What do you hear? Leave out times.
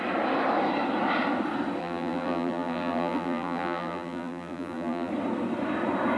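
HondaJet business jet on its take-off roll and climb-out, its two over-the-wing GE Honda HF120 turbofans at take-off power.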